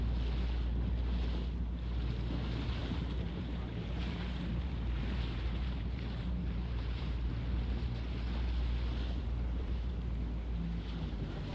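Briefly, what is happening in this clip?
A motorboat under way: steady low engine drone with water rushing past the hull and wind buffeting the microphone.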